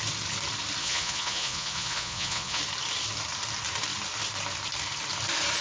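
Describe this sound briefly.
Raw long-grain rice sizzling as it is stir-fried in a nonstick pan, with a wooden spatula scraping through the grains.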